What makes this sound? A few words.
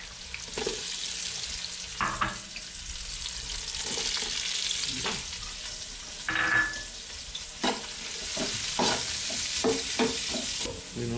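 frying food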